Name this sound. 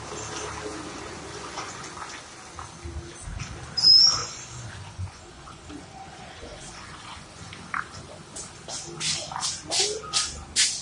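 truck engine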